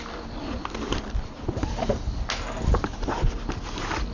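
Handling noise as a motorcycle helmet is pulled out of its fabric helmet bag: cloth rustling with scattered knocks and taps, the sharpest knock about two and a half seconds in.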